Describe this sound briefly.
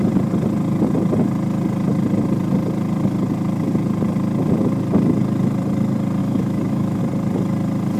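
A small boat's outboard motor running at a steady speed as the boat moves over choppy water, with a few louder rushes of wind noise on the microphone along the way.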